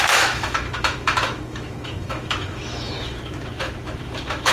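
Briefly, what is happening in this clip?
Sharp plastic clicks from a toy blaster being handled and reloaded.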